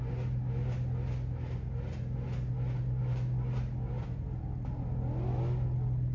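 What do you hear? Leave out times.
Supercar engines running loud and steady at a hillclimb start line as a car launches off it.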